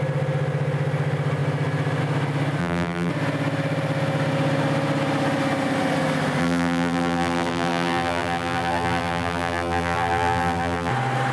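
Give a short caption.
Class 55 Deltic diesel locomotive 55019, with its Napier Deltic two-stroke diesel engines, idling loudly at a standstill with a deep, steady engine note.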